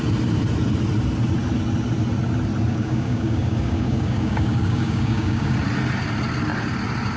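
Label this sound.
diesel engine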